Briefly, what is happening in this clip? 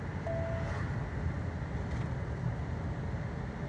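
Steady road and engine noise heard from inside a moving vehicle's cabin: a continuous low rumble of the drive.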